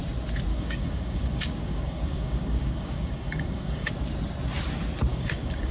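Close-up mouth sounds of eating: a few sharp lip smacks and wet clicks as she chews and licks her fingers, over a steady low rumble.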